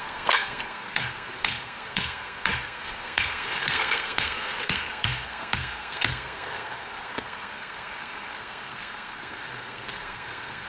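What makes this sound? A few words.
hammer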